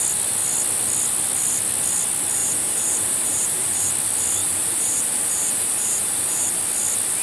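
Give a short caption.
Evening insect chorus of crickets or katydids.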